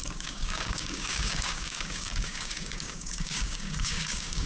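Rustling with irregular crackles and light snaps of dry forest litter and twigs being disturbed, scattered through without any steady rhythm.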